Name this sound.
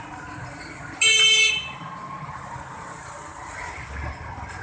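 vehicle horn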